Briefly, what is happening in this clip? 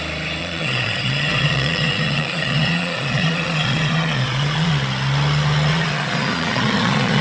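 Kubota compact tractor's diesel engine running steadily.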